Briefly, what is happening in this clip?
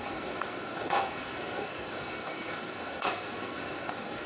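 Wildsteer Wild Tactic tactical knife chopping into a hand-held green coconut to cut it open.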